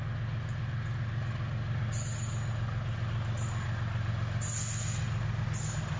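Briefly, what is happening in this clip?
GEU-40 diesel-electric locomotive hauling a freight train, its diesel engine a steady low hum that grows louder as the train approaches.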